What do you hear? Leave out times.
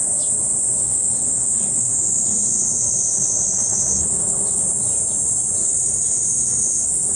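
A chorus of cicadas.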